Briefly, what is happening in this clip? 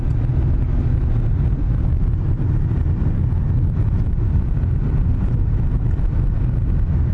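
A car driving, heard from inside its cabin: a steady, loud low rumble of engine and tyre noise.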